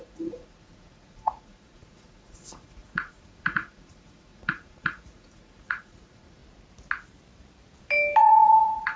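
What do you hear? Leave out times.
Samsung Galaxy touch-interaction system sounds from the 'Calm' (Ruhig) sound theme: an irregular series of short, soft tap tones, some lower and some higher in pitch.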